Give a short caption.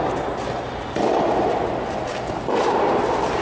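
Soft tennis rally.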